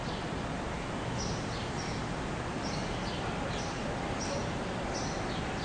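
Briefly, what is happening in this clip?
Small birds chirping: short high chirps repeated in loose series throughout, over a steady low background noise.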